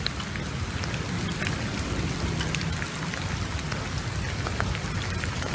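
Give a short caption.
Steady rain falling on wet pavement: a dense patter of small drop ticks over a low rumble.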